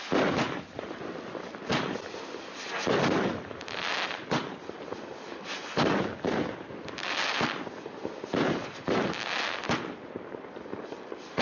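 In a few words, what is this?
fireworks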